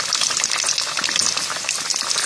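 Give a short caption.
Stuffed bitter melon rings deep-frying in hot oil.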